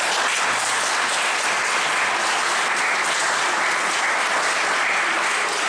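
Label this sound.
audience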